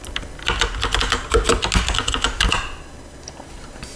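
Typing on a computer keyboard: a quick run of keystrokes that starts under a second in and lasts about two seconds.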